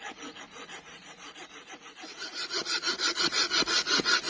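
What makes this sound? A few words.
hand saw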